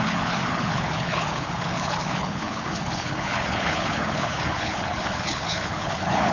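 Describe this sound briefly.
Steady road traffic noise, a continuous hiss and rumble of passing vehicles.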